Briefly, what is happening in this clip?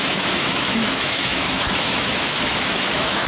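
Small creek waterfall pouring over rock, a steady rush of water.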